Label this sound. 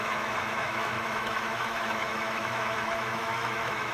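blender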